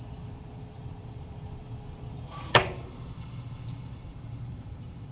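A single .22 Walther GSP target pistol shot, heard from near the target, sharp and brief, about three seconds in, over a steady low hum.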